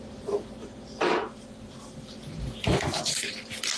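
Kitchen handling noises: a sharp knock about a second in, then a heavier thump near three seconds followed by a quick run of clicks and clatter.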